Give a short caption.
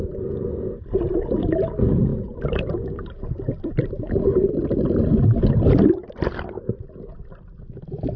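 Underwater sound at an action camera during a spearfishing dive: muffled, continuous rushing and gurgling of water, broken by irregular knocks and thuds.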